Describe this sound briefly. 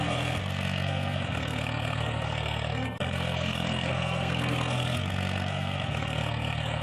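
Tractor engine sound running steadily at a low, even pitch.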